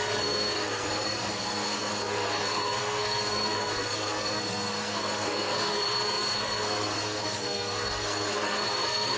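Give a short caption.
Bagless upright vacuum cleaner running steadily with a motor hum and a high whine as it is pushed back and forth over a rug. The loudness swells slightly with each stroke.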